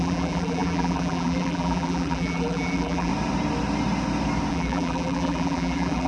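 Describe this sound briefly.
Automatic tunnel car wash machinery running, heard from inside a car.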